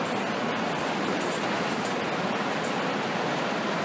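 Steady, even hiss of background room noise, with no words.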